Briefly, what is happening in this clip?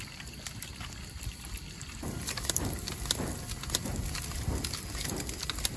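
A wood fire burning with a low rumble and scattered crackles.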